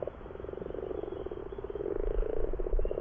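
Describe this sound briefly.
A chorus of common frogs croaking: low, rapidly pulsed, purring croaks that overlap one another without a break. This is the breeding-season call of males gathered in a spawning pond.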